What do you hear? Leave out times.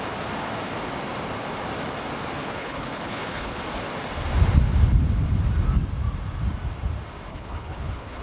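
Wind buffeting an outdoor camcorder microphone: a steady hiss.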